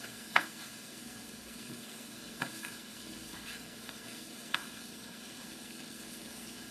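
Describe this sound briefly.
Chef's knife tapping on a plastic cutting board while dicing tomatoes.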